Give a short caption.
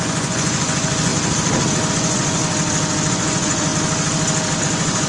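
Ingersoll garden tractor's engine running steadily as its backhoe hydraulics are worked.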